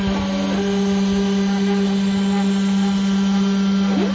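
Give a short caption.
Small CNC milling machine cutting at an increased feed rate: the spindle motor runs with a steady whine, and the axis motors whine up and down in pitch several times as the cutter changes direction.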